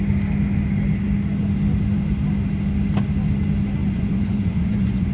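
Steady cabin noise of a Boeing 737-900 on the ground: a constant low drone over a rumble, with a faint click a little over three seconds in.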